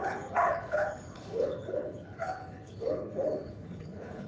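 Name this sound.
dog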